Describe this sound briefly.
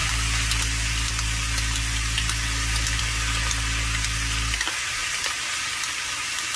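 Zucchini, yellow squash, cherry tomatoes, leeks and peppers sizzling steadily in olive oil in a skillet over medium-high heat. A spatula occasionally clicks and scrapes against the pan.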